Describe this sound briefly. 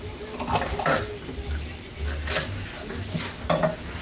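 A knife knocking and clicking a few times at irregular intervals on a wooden cutting board as red peppers are cut and handled.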